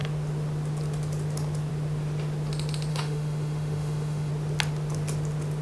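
Laptop keyboard typing: scattered, irregular keystroke clicks. A steady low hum runs underneath throughout.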